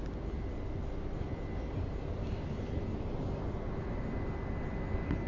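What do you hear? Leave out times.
Interior running noise of a Class 707 Desiro City electric multiple unit in motion: a steady low rumble of the wheels on the track.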